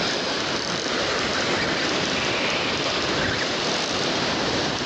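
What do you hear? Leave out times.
Choppy surf washing and breaking against jetty rocks, with wind buffeting the microphone in a steady rushing roar.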